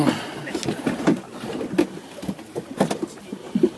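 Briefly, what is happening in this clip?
Irregular knocks and clatter.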